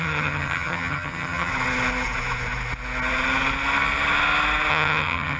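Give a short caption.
A vehicle engine running hard at a steady pitch.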